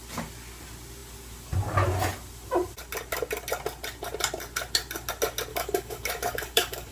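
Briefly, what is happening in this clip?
A fork whisking eggs in a bowl.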